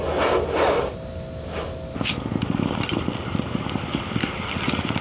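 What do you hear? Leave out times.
Smoke blown out in two breaths.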